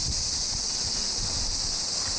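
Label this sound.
insects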